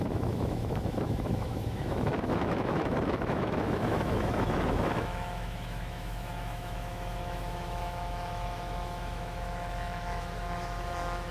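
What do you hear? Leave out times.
Slow river boat's engine running steadily under way.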